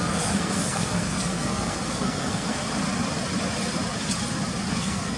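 Steady low rumble of road traffic, with a constant engine-like hum underneath and a few faint clicks.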